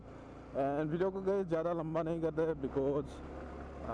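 A man talking over the steady low drone of a sport motorcycle ridden at moderate speed, with wind noise on the microphone. The engine and wind noise stand alone briefly at the start and again near the end.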